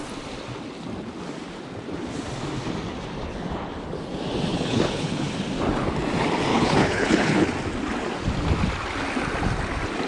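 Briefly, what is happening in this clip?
Sea swell surging and washing against shoreline rocks in repeated waves, with wind buffeting the microphone.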